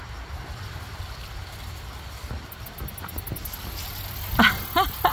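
Steady low outdoor rumble with faint scattered clicks, then a person laughing in a few short bursts about four and a half seconds in.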